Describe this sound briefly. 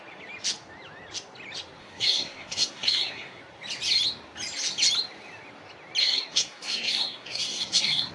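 Budgerigars chirping and chattering in short, quick, irregular bursts.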